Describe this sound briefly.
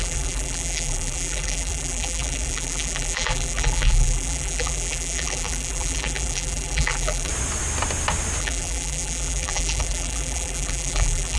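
Sparse light clicks and taps from a small flathead screwdriver and fingers working at the thin metal frame of an LCD panel to pry it loose, with a few sharper clicks.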